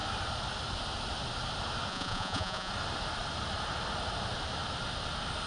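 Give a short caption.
Steady outdoor background from the nest camera's microphone: an even hiss with a low rumble beneath it, unchanging throughout, and no calls from the eagle.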